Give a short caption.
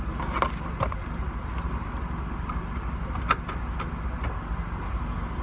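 A car's engine and exhaust running, heard from inside the cabin as a steady low drone, with a few sharp clicks and knocks scattered through it.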